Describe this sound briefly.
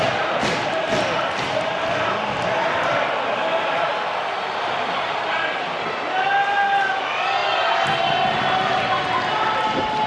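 Wrestling-arena crowd shouting and calling out throughout.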